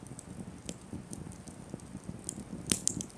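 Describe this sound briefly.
Wood campfire burning: a low flutter of flames under scattered sharp crackles and pops from the burning sticks.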